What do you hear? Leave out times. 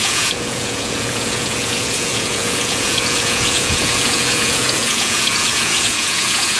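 Bathroom tap running into a sink.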